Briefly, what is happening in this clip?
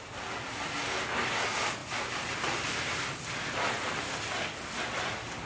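Water spraying from a garden hose onto a car and the paved driveway.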